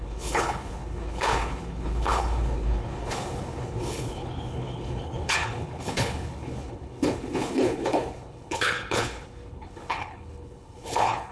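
Kitchen knife chopping on a cutting board: irregular sharp knocks as the blade strikes the board, a dozen or so in all. A faint low hum underneath stops about two seconds in.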